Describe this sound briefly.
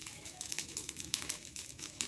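A pile of dry branches and leaves burning, crackling with many sharp pops over a steady hiss.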